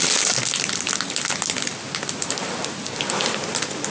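Clear plastic food wrapper crinkling and crackling as hands grip it and pull a packaged toast apart inside it; the crinkling is densest in the first second or so, then thins to a few scattered crackles.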